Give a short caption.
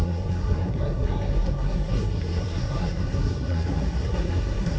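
Steady low rumble of the sportfishing boat's engines and wind on the microphone.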